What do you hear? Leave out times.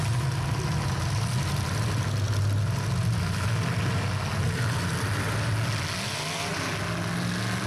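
Demolition derby cars' engines running and revving loudly, several at once, their pitch rising and falling.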